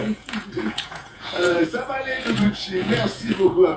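Voices from a television playing in the room: French-language programme talk.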